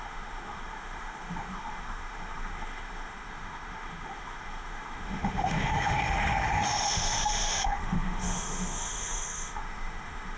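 Scuba diver breathing through a regulator underwater. About halfway through comes a couple of seconds of bubbling, gurgling exhalation, then a short high hiss of an inhalation from the demand valve.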